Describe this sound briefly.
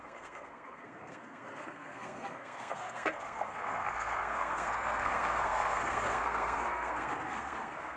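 A diesel dump truck drives past on a gravel dirt road, its engine and tyres crunching on the gravel.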